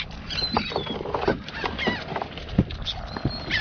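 Birds calling repeatedly with short, high chirps and squawks that bend in pitch, over the rustle and knocks of a wet net being handled in a metal tub.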